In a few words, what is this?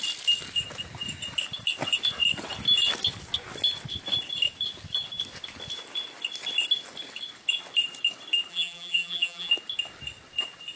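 bell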